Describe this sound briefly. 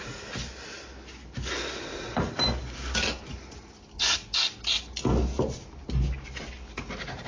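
Paper shop towel scrubbed back and forth over a dismantled secateurs blade, a steady rubbing scratch as grime is wiped off the metal.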